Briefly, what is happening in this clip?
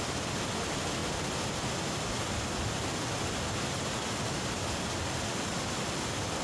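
Waterfall cascading over boulders: a steady rush of whitewater with no breaks.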